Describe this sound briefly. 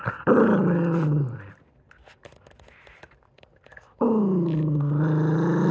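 Toy poodle growling over a chew.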